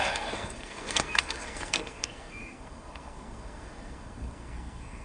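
Clear plastic bags rustling as they are handled, followed by a few light clicks and knocks. Faint bird chirps come from outside twice.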